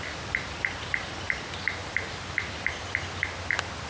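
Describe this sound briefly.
Batrachyla antartandica frog calling.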